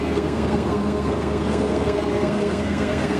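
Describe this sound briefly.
Freight train of autorack cars rolling past close by: a loud, steady rolling noise of the wheels and cars, with a steady hum underneath.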